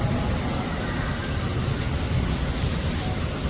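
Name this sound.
background noise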